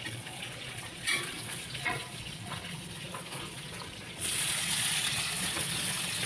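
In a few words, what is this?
frying food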